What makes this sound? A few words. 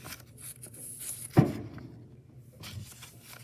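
paper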